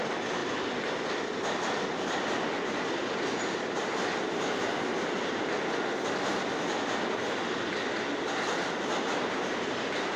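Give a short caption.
New York City subway trains running through an underground station: a steady loud rumble and clatter of steel wheels on the rails.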